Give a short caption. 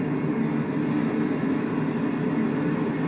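Freight cars of a manifest train rolling past over a grade crossing, a steady rumble.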